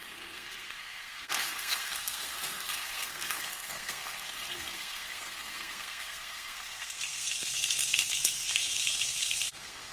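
Sliced smoked sausage frying in oil in a stainless steel pot, a steady crackling sizzle. It gets louder about one and a half seconds in, is loudest near the end as the slices brown, then cuts off suddenly.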